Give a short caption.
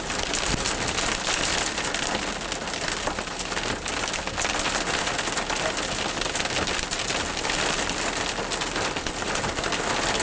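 Heavy rain falling on a car's roof and windshield, heard from inside the car as a loud, dense, unbroken stream of drops.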